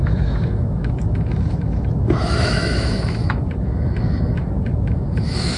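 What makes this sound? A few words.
breathing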